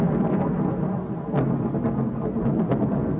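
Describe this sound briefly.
Thunder from a nearby lightning strike.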